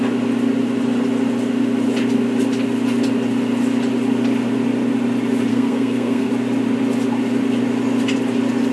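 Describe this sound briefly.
Steady low mechanical hum, with a few faint clicks.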